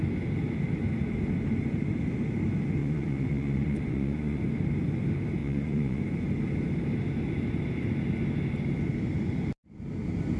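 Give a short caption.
Jet airliner cabin noise: a steady low rumble of the engines and airflow with a thin steady whine over it, heard from inside the cabin.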